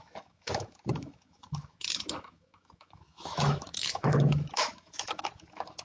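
Irregular light clicks, taps and rustles of hands handling a cardboard game box and bagged plastic components on a tabletop, densest about three and a half seconds in.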